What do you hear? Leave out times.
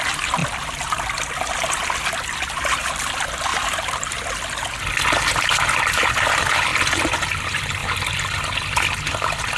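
Muddy runoff water trickling and pouring into a woven basket fish trap in a narrow ditch, with hands splashing in the water at the basket's mouth.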